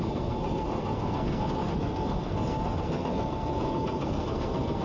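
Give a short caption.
Steady wind and road noise on a solar race car's onboard camera as the car drives at speed.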